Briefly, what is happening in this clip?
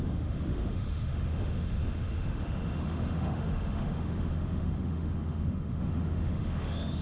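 Caterpillar 320C excavator's diesel engine running steadily under load while it works.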